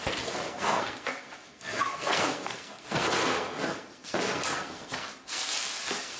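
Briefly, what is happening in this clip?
An old built-in dishwasher being pulled out of its cabinet opening in a series of tugs.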